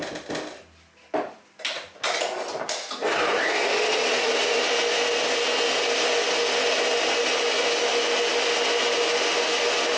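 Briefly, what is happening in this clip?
Electric stand mixer creaming butter. First come a few knocks and scrapes as the bowl is scraped down and the mixer head is lowered.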